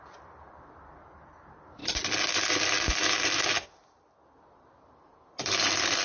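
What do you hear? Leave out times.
Electric arc welding of steel angle iron onto a bracket.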